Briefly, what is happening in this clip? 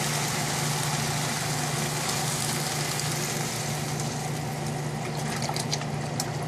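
Chicken broth poured from a carton into a saucepan of chopped vegetables: a long, steady pour with scattered splashes, over a steady low hum.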